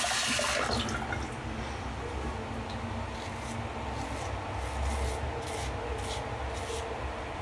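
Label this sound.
safety razor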